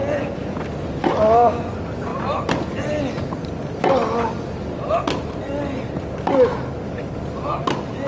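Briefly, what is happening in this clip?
Tennis rally on a grass court.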